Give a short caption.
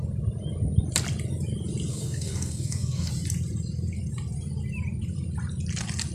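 A hooked fish struck from a float rig and lifted out of the water: a few short splashes and clicks from the fish and tackle over a steady low rumble.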